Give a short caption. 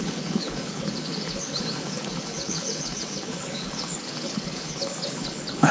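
Small songbird singing a quick run of high chirps and trills over a soft outdoor background.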